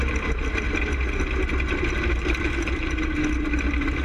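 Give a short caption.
Onboard go-kart engine running.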